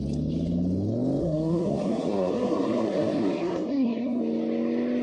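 Combustion engine idling, then revving up smoothly over about three seconds, dropping back to a steady idle and fading out near the end.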